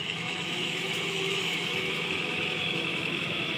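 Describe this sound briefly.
JCB backhoe loader's diesel engine working under load as its front bucket digs into a heap of railway ballast.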